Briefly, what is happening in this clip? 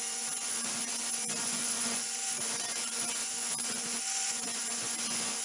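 Greenworks angle grinder running steadily with a constant motor whine while its disc grinds the steel end of a wrench.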